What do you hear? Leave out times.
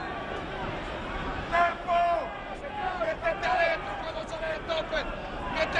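A football coach shouting from the touchline in several short, high-pitched yelled phrases, over a steady background of stadium noise.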